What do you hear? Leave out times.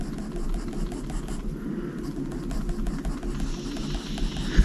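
Faber-Castell Polychromos coloured pencil scratching faintly on paper in small shading strokes, over a low steady hum.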